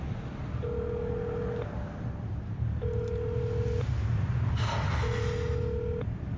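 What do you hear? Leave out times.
Telephone ringback tone of an outgoing call.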